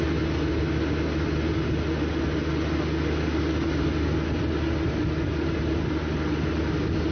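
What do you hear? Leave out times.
Steady machine drone: a constant low hum with a few held tones over an even rushing noise, unchanging in level.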